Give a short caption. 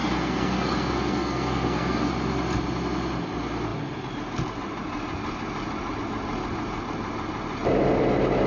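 Ford TW25 tractor's six-cylinder diesel engine running steadily as the tractor drives off a low-loader trailer.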